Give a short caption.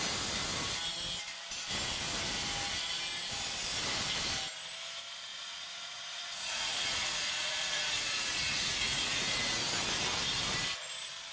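Angle grinder with a cut-off disc cutting into the steel shell of a refrigerant cylinder.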